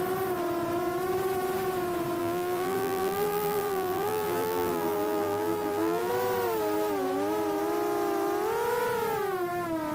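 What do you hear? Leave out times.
A 4-inch FPV quadcopter's brushless motors (HGLRC 1303.5 4500kv) and propellers whining in flight, the pitch wavering up and down with throttle.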